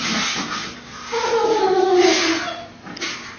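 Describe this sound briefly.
Young children's voices: toddler giggles and chatter over room noise.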